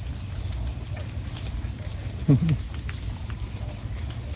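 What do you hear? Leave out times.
Insect chorus: a steady, high-pitched pulsing trill.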